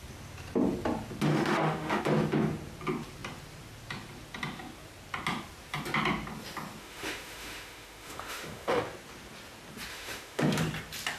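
Irregular knocks, clicks and scrapes of objects being handled, loudest in a cluster about half a second in and again near the end.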